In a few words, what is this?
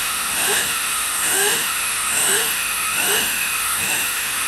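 vacuum cleaner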